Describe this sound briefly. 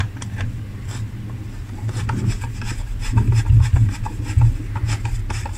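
A screw being turned by hand into a 3D-printed plastic bottom lid: faint scraping and a scattered run of small clicks.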